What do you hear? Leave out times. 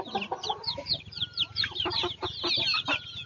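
Flock of young chickens cheeping continuously in rapid high chirps.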